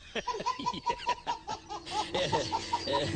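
Laughter in a quick run of short repeated bursts, a dubbed-in laugh track.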